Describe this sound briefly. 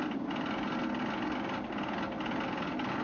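Lift-hill chain of a B&M inverted roller coaster pulling the train up the lift: a steady, loud mechanical rattle.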